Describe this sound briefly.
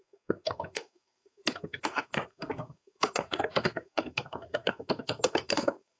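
Typing on a computer keyboard, in runs of rapid keystrokes broken by brief pauses.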